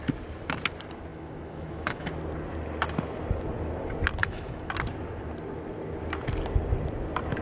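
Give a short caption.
Slalom skier's skis scraping over the snow.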